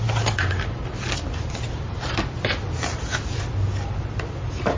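Cash envelopes and paper bills being handled: light rustling with scattered small clicks, and a sharper click about half a second in and another near the end.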